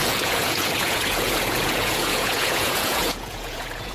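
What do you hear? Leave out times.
Rushing, splashing water of a hot tub's bubbling jets, heard close at the water's surface.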